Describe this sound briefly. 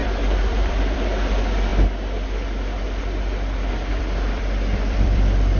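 Steady low rumble of a small harbour ferry under way, its motor running with water rushing along the hull.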